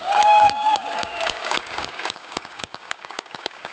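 Audience applause, thin enough that single hand claps stand out, louder in the first couple of seconds and thinning toward the end.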